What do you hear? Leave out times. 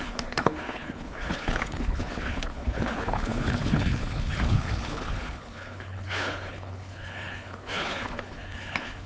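Mountain bike riding over singletrack: tyres rolling over dirt and roots with frequent knocks and rattles.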